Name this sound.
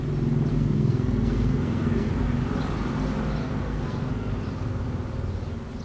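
vehicle engine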